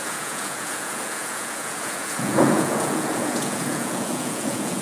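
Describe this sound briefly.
Steady rain falling on a wet street and leaves.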